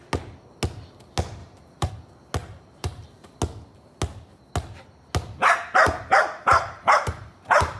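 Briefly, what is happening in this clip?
A dog barking in quick runs of several barks separated by pauses.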